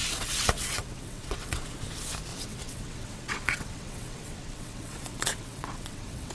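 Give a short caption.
Hands handling a smartphone box and its packaging.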